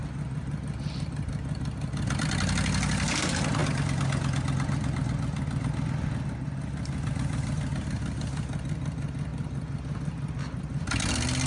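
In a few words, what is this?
truck engine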